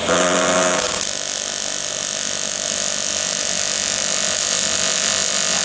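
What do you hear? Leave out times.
TIG welding arc on 6061 aluminum tubing.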